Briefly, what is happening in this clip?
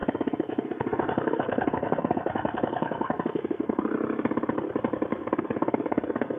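Fresh Breeze Monster two-stroke paramotor engine running at low throttle.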